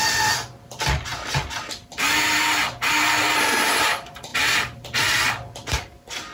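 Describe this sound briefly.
Small electric motors of a brick-built RC forklift (Happy Build YC-22012) whirring as the model is driven and its fork mast is tilted and raised.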